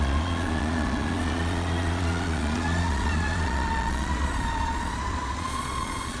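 Land Rover Defender engine running under load in first gear as the vehicle is winched out of deep mud, with a thin high whine that wavers slightly over the engine hum.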